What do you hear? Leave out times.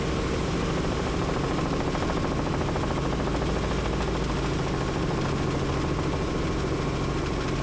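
Small helicopter in flight heard from inside the cabin.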